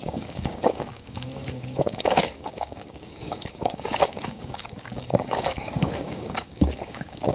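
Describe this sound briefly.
Noodles being slurped and chewed close to the microphone: a quick, irregular run of wet smacking clicks with a few longer slurps.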